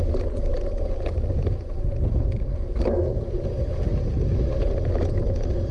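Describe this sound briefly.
Hardtail mountain bike rolling over a loose gravel dirt track: a steady rumble of tyres and wind buffeting the handlebar-mounted microphone, with scattered clicks and rattles from the bike over the stones.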